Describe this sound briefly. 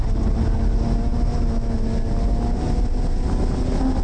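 BMW E46 3 Series track car's engine heard from inside the cabin at speed.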